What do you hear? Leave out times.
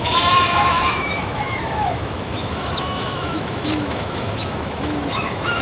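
Cats meowing.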